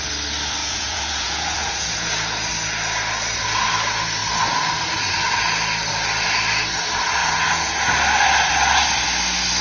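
Air-fed spray wand hissing steadily as it sprays a decarbonising cleaning foam, with a low steady hum underneath.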